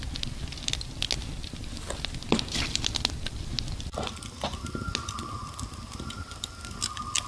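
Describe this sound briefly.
Campfire crackling, with irregular sharp pops and snaps over a faint low hiss.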